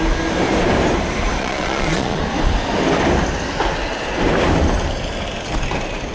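Road traffic going by, a steady rush of noise that swells several times as vehicles pass, with hissing surges like air brakes.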